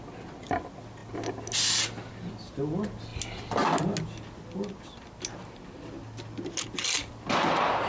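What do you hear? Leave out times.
Metal clicks, knocks and short rasps of a bolt-action single-shot pistol being handled and readied between shots, with faint voices in the background. There is no shot.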